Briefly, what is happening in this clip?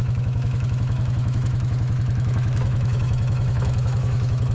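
An engine running steadily throughout, a loud low drone with a fast, even pulse.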